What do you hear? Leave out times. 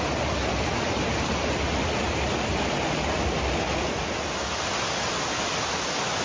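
Waterfall and cascading creek water rushing, steady throughout.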